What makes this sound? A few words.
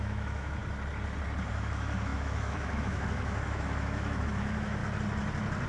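truck engine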